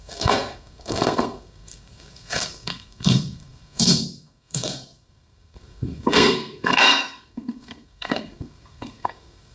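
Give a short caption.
Hands squeezing, stretching and poking a large batch of slime with foam beads mixed in: a series of short squishing and crackling sounds one after another.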